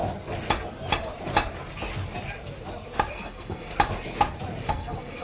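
Butcher's cleaver chopping goat meat on a wooden log chopping block: a string of sharp, irregular chops, about one or two a second, over steady background noise.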